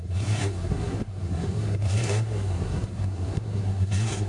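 A Ford 351 high-output V8 running at the tailpipe of a single straight exhaust through a MagnaFlow muffler: a steady low rumble. Three short bursts of rushing noise come about two seconds apart.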